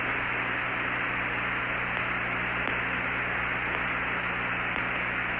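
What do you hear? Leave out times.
Steady hiss of the Apollo 17 air-to-ground radio link between transmissions, with a faint low hum underneath.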